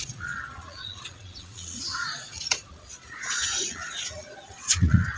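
Birds calling outdoors, with a few light clicks of a small metal spatula against a miniature clay cooking pot and a low thump about four and a half seconds in as the pot is handled.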